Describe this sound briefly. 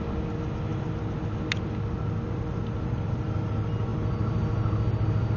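CN SD70M-2 diesel-electric locomotive running as it leads a freight train toward the listener.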